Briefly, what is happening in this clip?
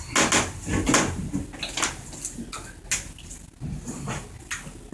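Workshop handling noises around a large plaster dome mould: irregular knocks, bumps and scrapes from the wooden former and hands working the plaster, with shuffling footsteps.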